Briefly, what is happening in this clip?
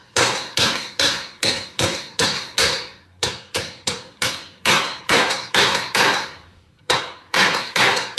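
Hammer blows on the iron fittings of a wooden wagon-gear part held in a vise.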